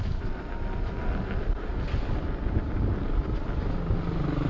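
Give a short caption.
Begode RS electric unicycle riding over rough, broken pavement: steady wind noise on the microphone and tyre rumble.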